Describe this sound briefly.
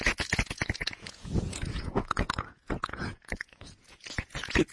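Close-up ASMR mouth sounds pressed against a microphone: a dense run of wet clicks, smacks and nibbling sounds.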